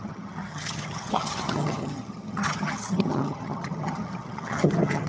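Wind buffeting the microphone and choppy sea washing against a small outrigger fishing boat, with a few sharp knocks, the loudest near the end.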